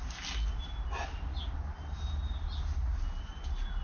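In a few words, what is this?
bird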